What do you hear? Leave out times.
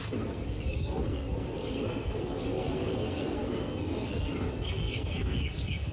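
Small birds chirping and calling again and again, over a steady low rumble.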